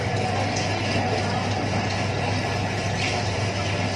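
Steady rushing background noise with a constant low hum underneath.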